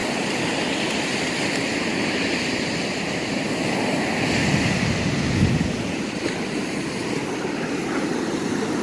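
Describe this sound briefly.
Ocean surf breaking and washing up the beach, a steady rushing.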